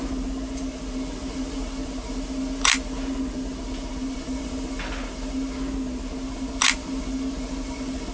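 Two camera shutter clicks about four seconds apart, over a steady low hum.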